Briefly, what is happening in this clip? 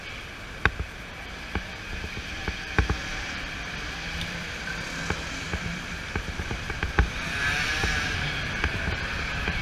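Street noise heard from a moving bicycle: a steady low rumble of traffic and riding.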